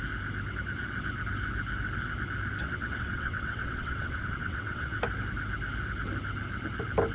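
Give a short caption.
Steady background drone of even high tones over a low hum.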